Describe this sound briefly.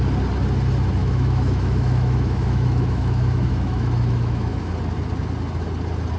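Miniature park train's locomotive engine running steadily as it pulls the cars, its low drone swelling louder several times.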